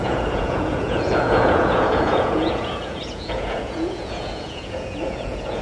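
Birds calling at dawn: many short high chirps and, through the second half, a few short low calls from a larger bird. Underneath runs a steady rumbling background noise that swells about two seconds in, then eases off.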